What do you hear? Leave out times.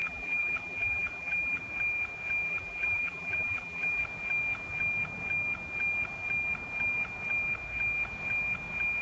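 NOAA 19 weather satellite's APT image signal, received on 137.1 MHz and played through an RTL-SDR receiver: a steady high tone over faint static.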